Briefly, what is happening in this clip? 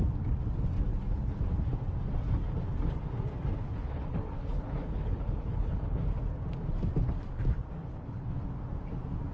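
Wind and ride rumble on a bicycle-mounted GoPro while riding, a steady low buffeting with a few small clicks and rattles.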